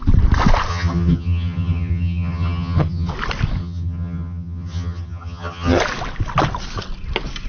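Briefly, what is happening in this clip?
Water splashing and sloshing as a hooked smallmouth bass is fought at the surface beside a canoe, with scattered knocks and clicks.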